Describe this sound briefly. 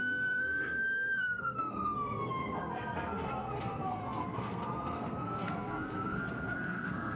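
Police car sirens wailing in slow rises and falls.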